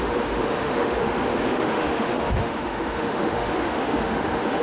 Sound effects > Vehicles
tram passing by medium speed2
Tram continuing to pass by in a busy urban environment at a steady medium speed. Recorded from an elevated position near the tram tracks, using the default device microphone of a Samsung Galaxy S20+. TRAM: ForCity Smart Artic X34
tram, transport, urban